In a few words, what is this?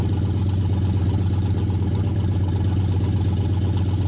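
car exhaust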